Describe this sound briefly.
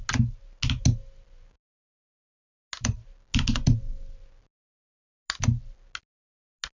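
Computer keyboard keystrokes and key taps, in short irregular runs of several taps with silent pauses between, each tap with a dull low thud.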